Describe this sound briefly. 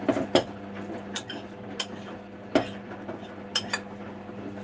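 Soaked sesame seeds and their soaking water are tipped from a bowl into a metal sieve in a stainless-steel sink, with a spoon clinking and scraping against the bowl and sieve in many sharp knocks.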